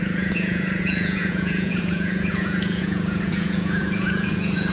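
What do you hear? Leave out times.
Birds chirping and twittering, with many short calls overlapping above a steady low hum.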